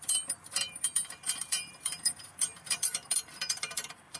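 Socket ratchet clicking in short runs of quick metallic clicks as it turns the blade bolt into the new motor shaft of a Cub Cadet CC30E electric mower deck.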